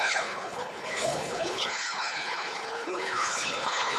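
A crowd of young children chattering and calling out at once, many high voices overlapping.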